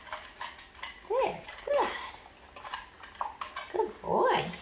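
A dog whining in short, high whimpers that rise and fall in pitch, three times, with light metallic clinks around them.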